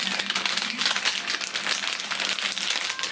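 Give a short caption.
Plastic candy wrappers crinkling and crackling as king-size Reese's packs are handled and set into a plastic basket.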